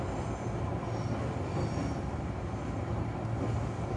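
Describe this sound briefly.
Kintetsu 6020 series electric train running, with a steady rumble of wheels on rail.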